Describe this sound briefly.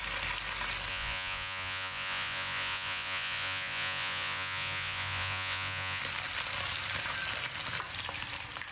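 Chunks of marinated meat frying in hot oil in a pan, a loud steady sizzle, with tongs turning the pieces now and then.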